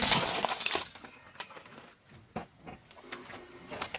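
A clear plastic tub of wooden toothpicks crushed under a car tyre: a loud crunch of cracking plastic and snapping toothpicks for about a second, then scattered small cracks and clicks.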